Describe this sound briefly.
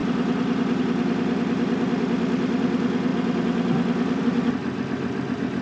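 Toyota Solara V6 engine idling steadily with a cylinder one misfire caused by a shorted ignition coil.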